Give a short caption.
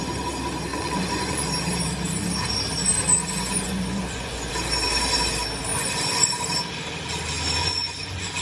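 Metal lathe running with a welded truck drive shaft spinning in its chuck, giving off high-pitched squealing tones.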